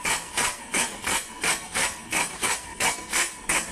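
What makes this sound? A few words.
diaphragm pump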